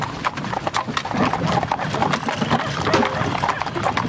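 Horse hooves clip-clopping in a quick, irregular run as a pair of horses pull a covered wagon.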